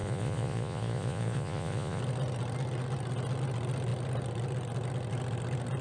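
Jet boat's engine idling as the boat creeps along at low speed: a steady low drone.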